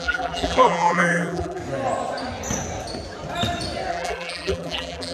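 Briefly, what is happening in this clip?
A basketball bouncing repeatedly on a hardwood gym floor as it is dribbled, echoing in a large hall, under voices from players and the sideline.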